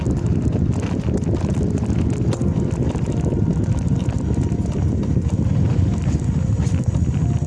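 Footsteps on a rough dirt road, heard as many irregular clicks, under steady wind and handling noise on a handheld phone microphone. A motorcycle engine comes up close from behind near the end.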